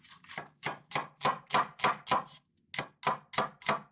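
Chinese cleaver chopping red onion on a bamboo chopping board: quick, even strokes, about four a second, with a short pause a little before three seconds in.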